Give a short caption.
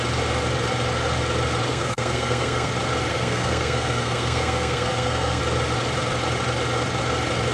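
A steady machine hum that does not change in pitch or loudness throughout.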